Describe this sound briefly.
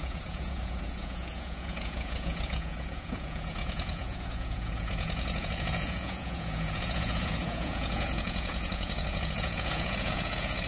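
Diesel engine of a JCB 3DX backhoe loader running under load as it scoops and lifts soil into a tractor trolley. The engine runs steadily, with its revs swelling louder and easing off several times.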